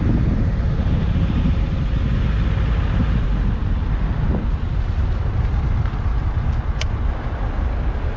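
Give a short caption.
Suzuki Vitara diesel 4x4 driving along a village road: steady engine and tyre noise mixed with heavy wind buffeting on the bonnet-mounted camera's microphone.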